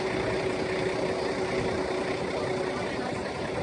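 Truck engine idling steadily, with a faint steady hum over it.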